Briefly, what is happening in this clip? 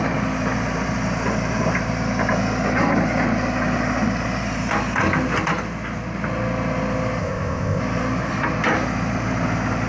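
JCB tracked excavator's diesel engine running steadily while it digs. Sharp knocks and clatters of the steel bucket against stones and gravel are scattered throughout.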